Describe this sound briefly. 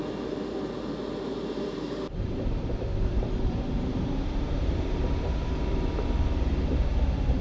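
Mercedes-Benz G-Class off-roader's engine pulling slowly up steep ramps: a steady hum.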